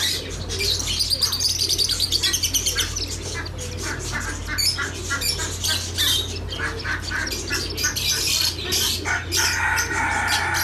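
Caged birds chirping and squawking in a dense, rapid chatter of short high calls, with a harsher, lower squawk near the end. A steady low hum runs underneath.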